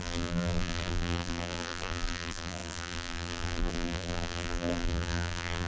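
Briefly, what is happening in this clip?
Footsteps scuffing and crunching over rubble and dry leaves.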